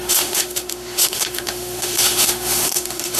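Heated rosin press mid-squeeze, giving scattered light clicks and crackles over a faint steady hum.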